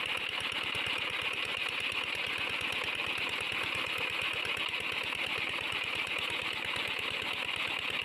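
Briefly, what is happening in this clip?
Old diesel engine running a belt-driven irrigation water pump, with a fast, even beat.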